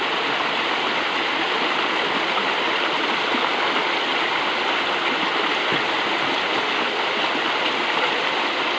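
Water rushing steadily along a concrete drainage channel, an even, unbroken flowing noise.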